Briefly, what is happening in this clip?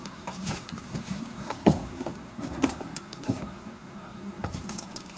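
Kitten playing in a cardboard box: claws scratching and paws thumping on the cardboard in irregular short scuffles, some louder knocks among them.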